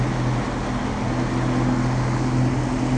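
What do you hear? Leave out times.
Small boat's outboard motor running steadily under way, with wind and water rushing past.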